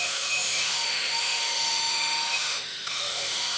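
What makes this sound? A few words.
angle grinder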